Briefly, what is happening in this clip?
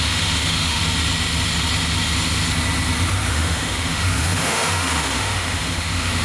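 A 1990 Chevy pickup's engine idling steadily, just started.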